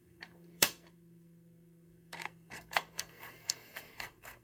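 Small screwdriver driving T10 Torx screws into a projector's bottom cover: a couple of sharp clicks about half a second and half a second in, then a run of quick, irregular clicks as the screw is turned down.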